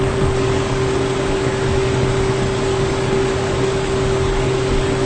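Steady background hum and hiss with one constant mid-pitched tone and no distinct events: the recording's room or electrical noise.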